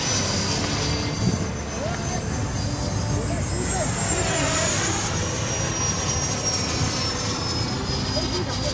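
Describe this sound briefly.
Small gas-turbine engine of a radio-controlled scale F-16 model jet whining steadily as it flies past, its high pitch drifting down.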